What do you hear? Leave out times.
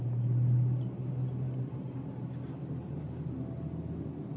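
Steady low background rumble, with a few faint light clicks of a plastic syringe and bottle being handled.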